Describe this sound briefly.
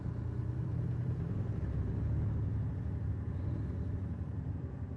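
Caterpillar C13 ACERT inline-six diesel of a 2009 NABI 40-SFW transit bus, heard from the rear seats inside the bus, running steadily under way. Its note swells and eases a few times.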